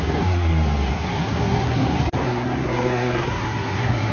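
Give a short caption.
Road traffic engines running steadily on a flooded road.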